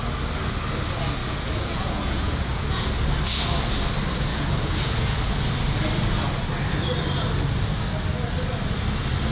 騰風宮, Hsiao Liouciou Island - in the temple
in the temple, Traffic Sound
白沙尾渡船碼頭[民營], 1 November